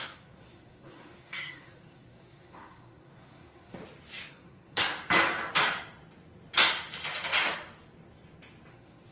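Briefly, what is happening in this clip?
Metal clanks, knocks and rattles from the steel frame of a GATR yard cart being handled and reconfigured by hand.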